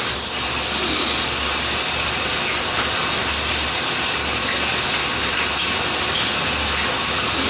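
Water running steadily from a kitchen tap into a sink, turned on abruptly right at the start, with a few faint clinks over it.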